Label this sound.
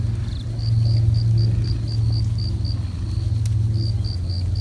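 cat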